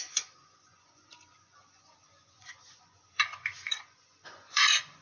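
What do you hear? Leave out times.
Eggs being cracked into a glass bowl.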